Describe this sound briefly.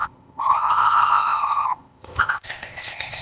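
A run of animal calls. First come repeated high, wavering cries.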